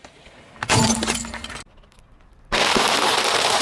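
A hard red plastic case cracks and breaks under a car tyre about a second in. Then a bag of dry egg noodles is crushed under a tyre, with continuous crunching and crackling over the last second or so.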